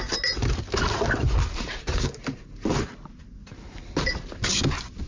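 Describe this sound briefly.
Stemmed drinking glasses clinking as they are handled and packed into a cardboard box.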